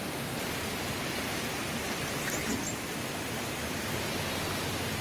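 Fast-flowing river water rushing through a deep gorge, a steady loud rush with no break.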